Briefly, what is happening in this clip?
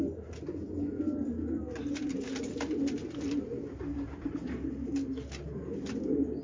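Several domestic pigeons cooing continuously, their low coos overlapping one another, with scattered sharp clicks and scrapes among them.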